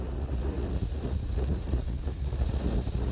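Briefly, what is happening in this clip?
Wind buffeting the microphone while riding a KTM 1290 Super Duke R, its V-twin engine audible underneath.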